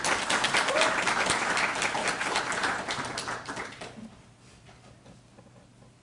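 Audience applauding: dense clapping for about four seconds that then dies away.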